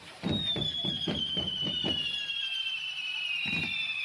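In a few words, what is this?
fireworks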